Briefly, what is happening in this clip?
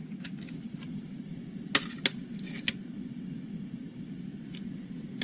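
Plastic CD jewel case being handled.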